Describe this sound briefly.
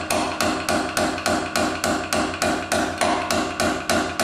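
Hammer striking a hand punch on the steel blank of a wood rasp in a rapid, even rhythm of sharp metallic taps, with the steel ringing faintly between blows: hand-stitching, raising the rasp's teeth one blow at a time.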